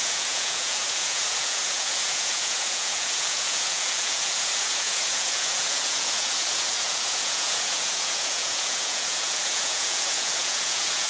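Muddy floodwater rushing across a road in a steady, even roar.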